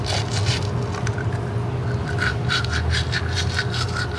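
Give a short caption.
Toothbrush scrubbing teeth in quick back-and-forth strokes that come and go in runs, over a steady low hum.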